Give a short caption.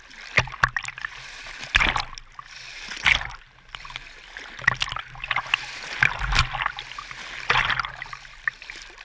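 Small choppy waves lapping and splashing against a camera held at the waterline.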